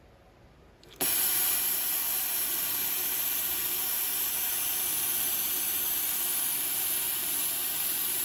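Kansai Special flat seamer sewing, dominated by the loud hiss of its compressed-air suction drawing away the trimmed-off fabric edge. The hiss starts suddenly about a second in and cuts off suddenly near the end.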